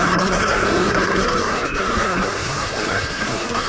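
Dirt bike being ridden along a trail: the motor's pitch wavers up and down with the throttle, over a steady rushing and rattling noise.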